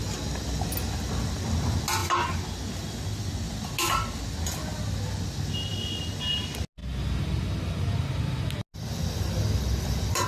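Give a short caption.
Stainless-steel lid clinking against a steel momo steamer a few times as it is lifted off and set back, over a steady low rumble.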